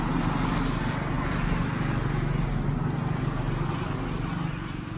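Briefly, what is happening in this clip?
A motor engine passing by.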